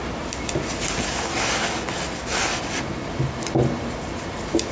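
Knitting needles clicking softly and yarn rubbing as stitches are worked, with a few light ticks and one duller knock near the end.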